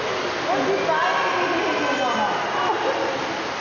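Children's voices and calls in an indoor swimming pool, over a steady hiss of water.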